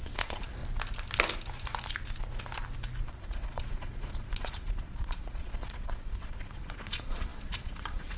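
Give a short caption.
Close-miked eating sounds of a person chewing soft cream cake: many small wet mouth clicks and smacks, over a steady low hum.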